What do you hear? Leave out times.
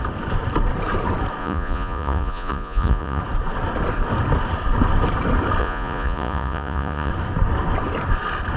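River water rushing and gurgling around a kayak on a moving river, with uneven wind rumble on the action-camera microphone and a few light knocks.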